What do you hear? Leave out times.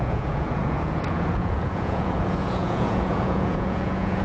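Car driving on a highway, heard from inside the cabin.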